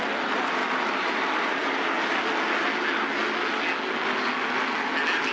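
Several SK modified race cars running at racing speed, their engines blending into one steady drone.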